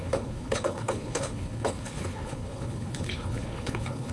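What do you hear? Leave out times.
Irregular small metallic clicks and taps as the aluminium memory-access plate of a Mid 2007 iMac is nudged into place with a screwdriver.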